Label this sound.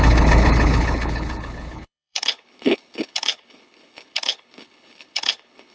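camera shutter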